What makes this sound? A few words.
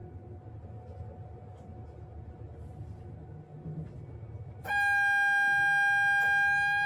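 train horn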